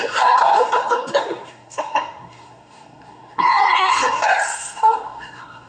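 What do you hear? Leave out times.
People laughing in several bursts, with quiet gaps between them.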